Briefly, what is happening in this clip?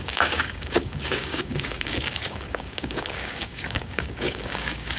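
Glossy slime kneaded and stretched by hand, giving a quick run of sharp crackles and small pops as it is pressed and pulled.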